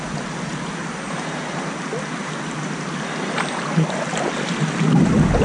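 Flowing river water rushing and rippling steadily around a wading angler. Low wind buffeting on the microphone builds up near the end.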